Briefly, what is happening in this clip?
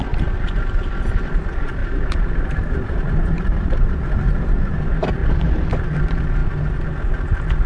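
Steady low background rumble, with a few light clicks and taps from dishes and a bowl being handled.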